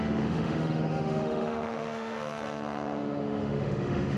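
Piston engine and propeller of an aerobatic biplane flying overhead, a steady drone whose pitch falls about halfway through.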